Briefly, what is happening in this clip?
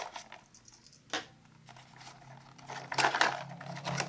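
A cardboard box of glue sticks being handled and opened by hand: taps, rubbing and crinkling of the box, a small blade cutting the seal.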